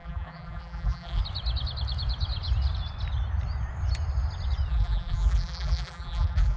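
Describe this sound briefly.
Wind rumbling on the microphone, with small birds singing over it.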